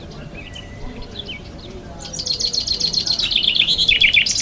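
Small birds chirping, with scattered single chirps at first and a fast series of repeated high notes in the second half.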